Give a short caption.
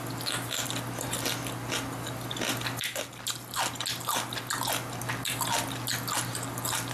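Close-miked chewing of a mouthful of smoked duck.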